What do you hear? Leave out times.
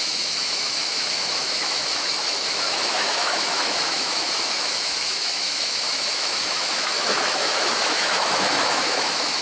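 Sea water washing and breaking over rocks: a steady hiss of surf.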